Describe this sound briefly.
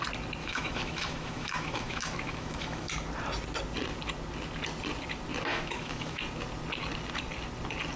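Close-miked chewing of a mouthful of yukgaejang (spicy beef soup) with rice: soft wet smacks and small mouth clicks.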